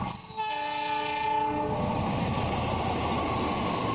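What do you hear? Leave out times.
A diesel-electric locomotive, a GE CC 206, hauls a passenger express through the station without stopping.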